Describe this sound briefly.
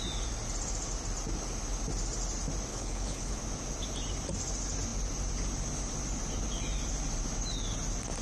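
Steady high-pitched drone of insects.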